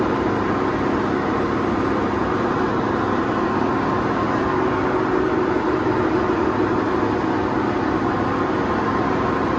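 A steady machine noise holding one level throughout, a dense hiss with faint held hums and no rhythm.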